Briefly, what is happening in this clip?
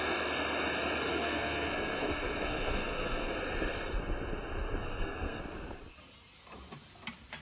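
Angle grinder grinding a steel knife blade clamped in a vise.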